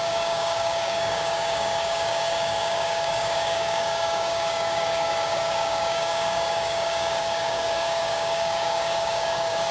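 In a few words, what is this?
hair dryer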